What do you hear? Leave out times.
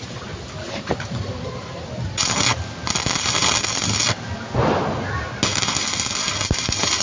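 Electric arc welding on a 9 mm steel-bar fish-trap frame.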